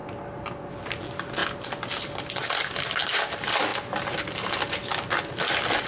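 Foil trading-card pack crinkling and tearing as it is ripped open by hand and the cards are slid out of the wrapper. It starts about half a second in, in a rapid run of sharp crackles.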